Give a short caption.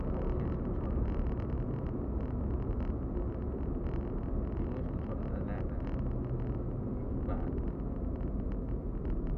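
Cabin noise inside a Suzuki Celerio on the move: steady road and tyre noise with the hum of its small three-cylinder engine, heard through an action camera's own microphone with light rattling from the camera's plastic frame.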